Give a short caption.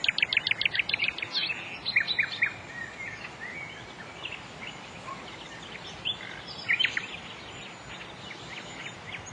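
Birds singing and chirping.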